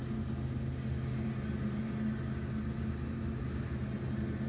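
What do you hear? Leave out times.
Covered hopper cars of a slow, heavy freight train rolling past: a steady rumble of wheels on rail with a low, even drone.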